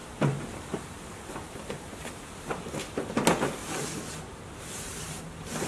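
A plastic Stanley Sortmaster organizer box being handled and slid onto wooden rails in a plywood rack: several light knocks, then a scraping slide about three seconds in and again near the end.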